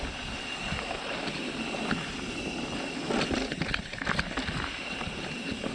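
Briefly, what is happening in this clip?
Mountain bike rolling fast down a dirt and gravel singletrack: tyres running over the dirt, with the bike knocking and rattling over bumps.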